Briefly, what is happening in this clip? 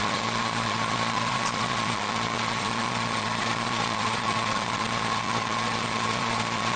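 Glassworking bench torch burning steadily: an even rushing hiss over a steady low hum and a thin high tone, with a few faint ticks.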